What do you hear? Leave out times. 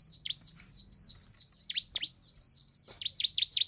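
Bar-winged prinia (ciblek) singing.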